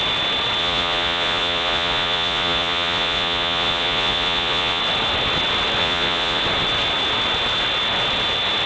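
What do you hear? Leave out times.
Electric motor and propeller of an FPV model aircraft in flight, heard from on board: a loud, steady rush of noise with a motor whine that wavers slowly up and down in pitch, over a constant high-pitched whine.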